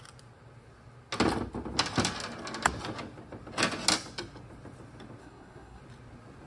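Impact wrench run in short rattling bursts on the bolt of an AB60E transmission's manual lever position sensor, about a second in, followed by a sharp click and metal clanks of tools handled on the steel bench.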